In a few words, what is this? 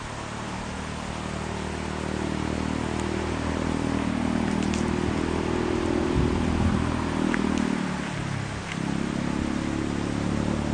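vehicle engine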